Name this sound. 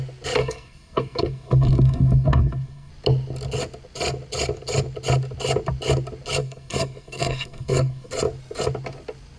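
ratchet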